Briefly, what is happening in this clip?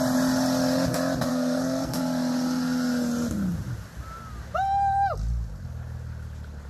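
Off-road 4x4's engine revved hard and held high while its tyres spin in deep mud, flinging it out.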